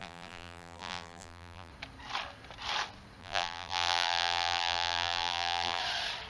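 Small 3D-printed four-wheel skid-steer robot driving over gravel: its plastic gearbox motors whir and its airless tires crunch on the stones in a few short spurts, then steadily from about four seconds in.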